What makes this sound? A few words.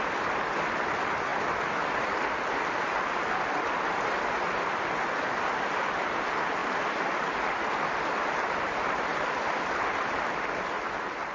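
applause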